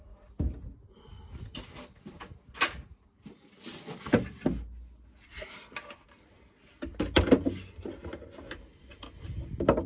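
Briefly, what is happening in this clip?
Irregular knocks, clunks and scrapes of a plywood panel and metal hinge being handled and fitted against the side of an aluminium drawer.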